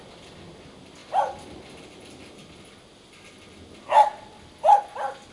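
A dog barking: one short bark about a second in, then a quick run of four near the end.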